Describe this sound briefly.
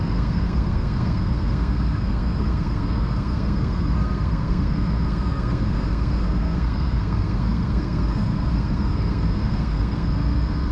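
Steady cabin noise of an Airbus A220 on approach, heard from a window seat. A deep, even rumble of airflow and its Pratt & Whitney PW1500G geared turbofans runs under a faint steady whine, with the flaps extended.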